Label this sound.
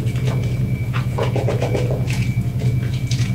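soap lathering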